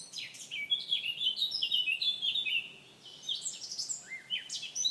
birds chirping in a forest
nature, bird, forest-birds, field-recording, bird-chirping, bird-chirp, birdsong, birds, forest